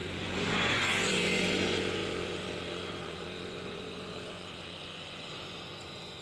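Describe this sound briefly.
A motor vehicle passing by.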